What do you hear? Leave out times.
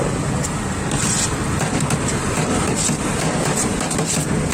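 A steel cleaver and spoon clacking and scraping against a steel tray as shredded shawarma chicken is chopped and turned, in quick irregular knocks, over a steady hum of street traffic.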